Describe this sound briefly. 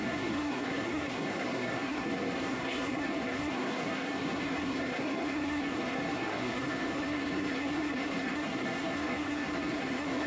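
Cabin noise of a Boeing 737-800 in its climb after takeoff: the steady rush of its CFM56-7B turbofan engines.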